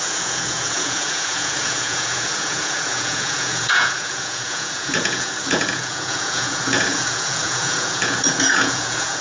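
Shredded vegetables sizzling softly in a kadai, with one sharp metal clink about three and a half seconds in, then scattered light scrapes and taps as cooked toor dal is stirred into them.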